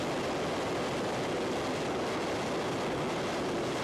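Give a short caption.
F-35C's F135 turbofan jet engine whining.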